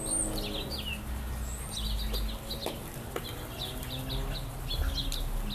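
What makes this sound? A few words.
bird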